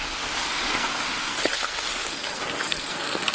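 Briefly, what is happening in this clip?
Turmeric-marinated fish pieces sizzling and crackling as they deep-fry in hot vegetable oil in a large iron kadai, a dense steady hiss.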